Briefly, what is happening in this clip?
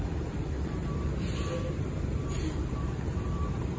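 Front-loading garbage truck's diesel engine running while its reversing alarm beeps steadily.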